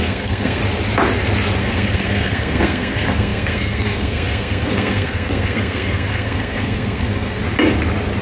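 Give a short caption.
Chicken sausage and vegetables sizzling steadily in a nonstick frying pan as they are stirred with a wooden spatula, with a handful of sharp knocks of the spatula against the pan.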